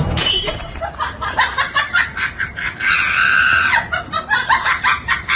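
A person laughing hard in rapid bursts, with a drawn-out high shriek about two and a half seconds in.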